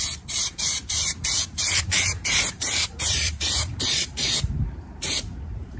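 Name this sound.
spray can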